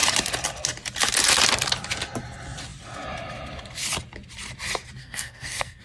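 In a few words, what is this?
foil wrapper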